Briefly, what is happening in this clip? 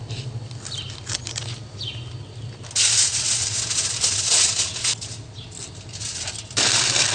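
Aluminium foil crinkling and rustling as it is torn and wrapped around the bone tips of a rack of beef ribs.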